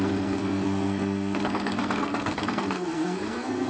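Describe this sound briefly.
Volkswagen hatchback's engine revved hard while stationary at the drag-strip start line, held steady at high revs.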